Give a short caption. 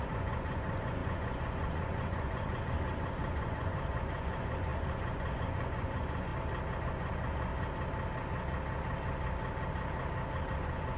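Heavy-duty diesel engine of a 1999 Kenworth W900L truck idling steadily to build up air-brake pressure, with a steady whine on top.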